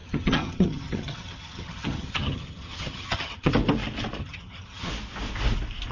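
Plastic wrappers, bags and cardboard rustling, crinkling and knocking irregularly as trash is shifted by hand.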